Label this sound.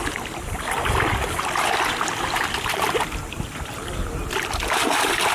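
water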